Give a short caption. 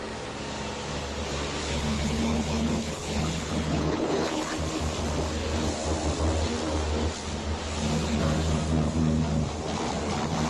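Pressure washer running and spraying.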